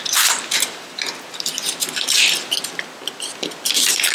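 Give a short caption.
Tissue-foil origami paper crinkling and rustling as it is folded and creased by hand, in irregular crisp bursts.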